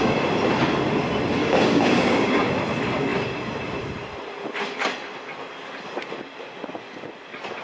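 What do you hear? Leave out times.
Electric multiple-unit commuter train pulling out of the station.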